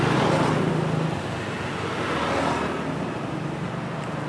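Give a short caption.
Road traffic.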